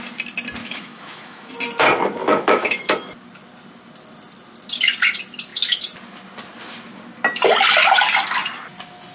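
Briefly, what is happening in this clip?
Kitchen cooking sounds: a few stretches of water running.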